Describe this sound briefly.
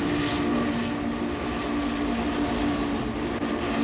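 Steam locomotive working toward the listener, its exhaust rumble building.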